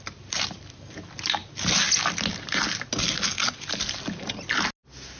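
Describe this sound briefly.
Hands pressing and kneading slime close to the microphone.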